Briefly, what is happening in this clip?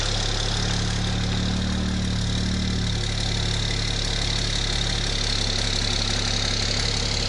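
A 6.7-litre Cummins turbo-diesel pickup engine running steadily at low speed as the truck is driven.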